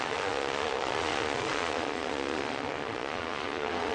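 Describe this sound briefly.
Pack of dirt-track modified race cars' V8 engines running at racing speed, a continuous drone of several engines at once.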